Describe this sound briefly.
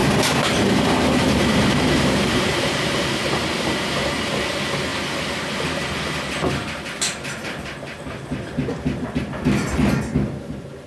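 1963 Frigidaire Custom Imperial top-load washer in its spin cycle: the motor and Multi-Matic belt-drive transmission spin the basket with a steady, rhythmic mechanical run.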